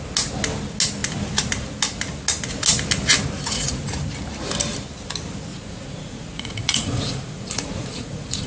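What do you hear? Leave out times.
Small screwdriver working screws out of an amplifier board's metal back plate.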